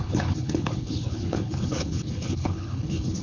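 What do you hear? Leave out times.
Dried mud being broken and crumbled by hand: crisp cracks and crunches of the dry chunks snapping apart, several sharp snaps at irregular moments over a grainy crumbling.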